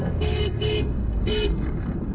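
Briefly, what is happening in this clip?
Car engine heard from inside the cabin.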